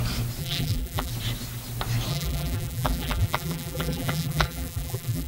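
Chalk writing on a blackboard: faint scratching strokes and many short, sharp taps as the chalk meets the board, over a steady low hum.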